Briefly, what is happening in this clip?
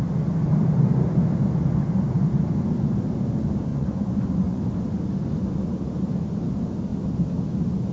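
The jet engines of a B-1B Lancer rumbling as the bomber passes low on landing approach.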